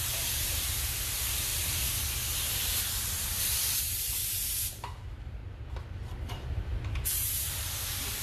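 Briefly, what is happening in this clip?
Gravity-feed paint spray guns hissing as compressed air atomises the paint.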